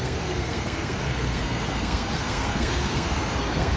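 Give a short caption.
Heavy rain pouring steadily onto the road and pavement, with the tyre hiss of passing traffic.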